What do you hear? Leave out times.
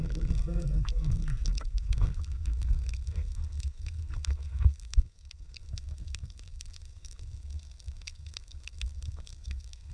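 Underwater camera audio: a steady low rumble of water moving against the camera housing.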